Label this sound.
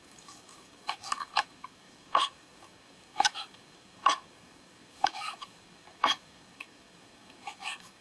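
knife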